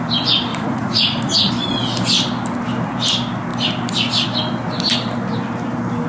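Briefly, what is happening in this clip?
House sparrows chirping: many short, high cheeps spread through the whole time, over a steady low hum.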